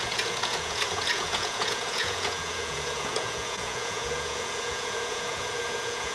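KitchenAid Heavy Duty stand mixer motor running steadily with its wire whip whipping all-purpose cream in the steel bowl, with a few sharp ticks in the first few seconds.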